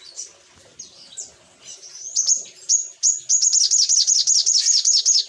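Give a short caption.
Caged male olive-backed sunbird singing.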